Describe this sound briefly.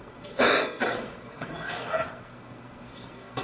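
Iron weight plates clanking and ringing as they are taken off a barbell's sleeves and set down, several separate clanks at irregular moments, over a steady low hum.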